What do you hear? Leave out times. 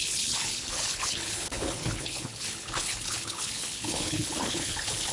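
Kitchen tap running steadily into a pan in a stainless steel sink, the stream splashing over a bamboo strainer and boiled taro stems.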